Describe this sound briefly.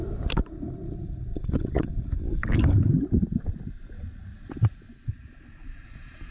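Water moving and gurgling around an underwater camera during a freedive, with several sharp clicks and knocks scattered through it.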